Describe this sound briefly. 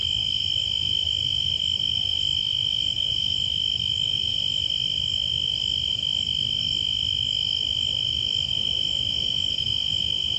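Crickets trilling in a steady, continuous chorus.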